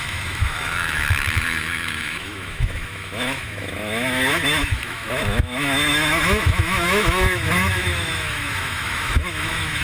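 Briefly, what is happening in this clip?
KTM 150 SX two-stroke single-cylinder motocross engine under hard riding.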